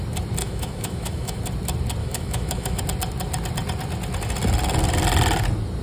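Industrial sewing machine stitching a seam of knit fabric and elastic tape, a low motor hum under a regular ticking that quickens toward the end and stops about five and a half seconds in.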